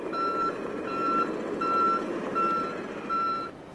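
KAMAZ 54901 tractor unit's reversing alarm beeping, five even single-tone beeps about one every three-quarters of a second, over the steady rumble of its six-cylinder turbo diesel as the truck backs up. The beeping and engine sound cut off abruptly near the end.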